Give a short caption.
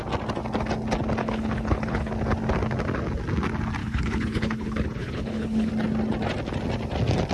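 Twin 300 hp outboard motors running at speed, pushing the boat over open water with a steady engine hum. Heavy wind buffets the microphone throughout.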